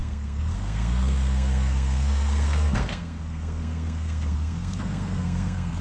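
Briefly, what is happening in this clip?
Side-by-side UTV engine revving in short repeated bursts, rising and falling as it crawls over rock obstacles.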